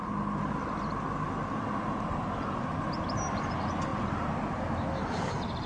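Steady hum of a motor vehicle engine running, with a few short bird chirps about halfway through.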